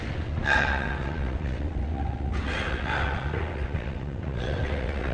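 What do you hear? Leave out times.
A man breathing hard while shadowboxing.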